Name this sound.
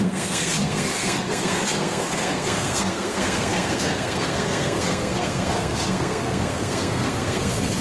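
steam locomotive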